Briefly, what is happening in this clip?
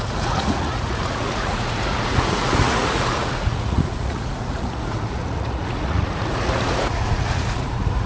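Wind buffeting the microphone over the steady wash of waves on the shore.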